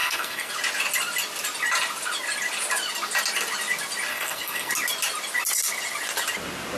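Small metallic clicks and scrapes of a hex key working the screws of a table saw's zero-clearance throat insert and of the insert being pried and lifted out of the cast table. There is a sharp click right at the start and a cluster of louder clicks a little before six seconds in.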